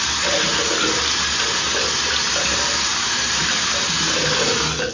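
Bathroom sink tap running steadily, cutting off near the end.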